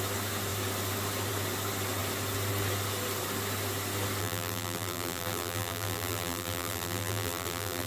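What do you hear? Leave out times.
Hoover front-loading washing machine turning its drum slowly with a wet load of towels.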